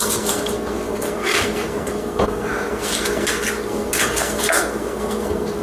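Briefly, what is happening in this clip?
Irregular rustling, crinkling and light clicking of paper and cardboard baking packaging and cupcake liners being handled, over a faint steady hum.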